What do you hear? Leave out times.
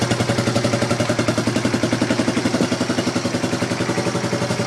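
Honda ATV's single-cylinder engine idling steadily, with an even low putter.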